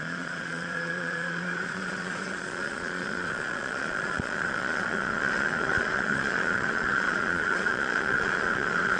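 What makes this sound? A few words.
jet ski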